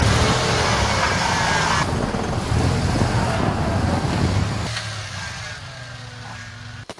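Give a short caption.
Pickup truck engine running while the truck is repositioned.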